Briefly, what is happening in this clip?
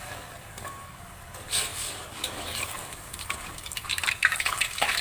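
Wonton-skin chips deep-frying in hot oil in a wok.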